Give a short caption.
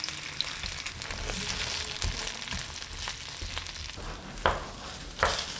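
Long rice cakes sizzling as they fry in oil in a nonstick pan, with a wooden spatula scraping and tapping against the pan as they are stirred.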